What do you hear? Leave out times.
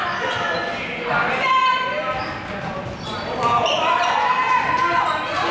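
Basketball being dribbled and bounced on a hardwood gym floor during a game, a string of short sharp thuds, mixed with players' and spectators' voices and shouts echoing in a large gym.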